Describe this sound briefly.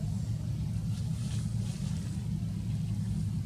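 A steady low motor drone runs throughout, with a few faint short clicks high above it.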